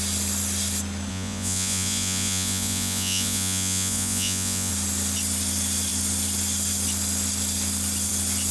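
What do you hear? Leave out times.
Airbrush hissing as it sprays paint.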